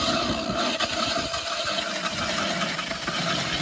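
DeWalt cordless drill spinning an ice auger down through snow and slushy, rotten ice: a steady motor whine over the grinding and scraping of the auger bit cutting.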